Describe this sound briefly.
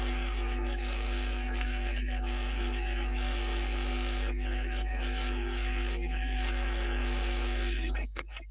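Steady electrical mains hum with a thin high whine over it, with no speech.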